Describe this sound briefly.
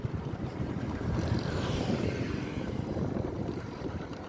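Road traffic with wind buffeting the microphone: motorcycles running on the road.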